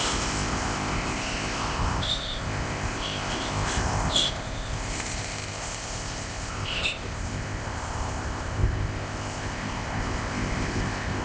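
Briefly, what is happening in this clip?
Busy road traffic: a steady rumble of engines and tyres.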